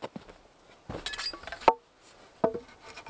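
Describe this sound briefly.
Axe striking wood.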